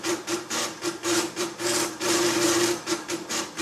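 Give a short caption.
Calcomp 565 drum plotter drawing: its stepper motors drive the drum and pen carriage in rapid clicking runs. Longer runs merge into a steady pitched buzz, broken by short gaps and stretches of stop-start stepping.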